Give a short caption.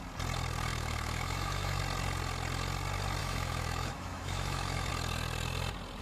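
Swaraj 744 FE tractor's diesel engine working hard under load as it drags a stuck loaded trailer free.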